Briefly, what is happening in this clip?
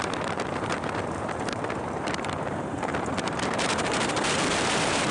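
Steady wind and running noise from riding in a moving road vehicle.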